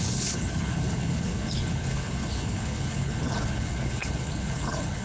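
Steady low outdoor rumble with a few faint short macaque calls, and one sharp click about four seconds in.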